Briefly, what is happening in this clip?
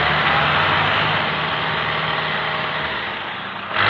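Massey Ferguson 385 tractor's diesel engine running.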